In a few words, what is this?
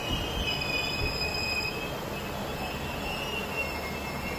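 train wheels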